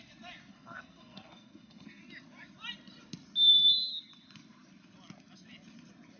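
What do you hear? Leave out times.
Outdoor small-sided football game: scattered players' shouts and ball kicks over a steady low rumble.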